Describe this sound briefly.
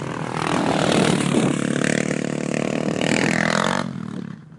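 Sport quad (ATV) engines revving hard, pitch rising and falling as the quads accelerate and pass close.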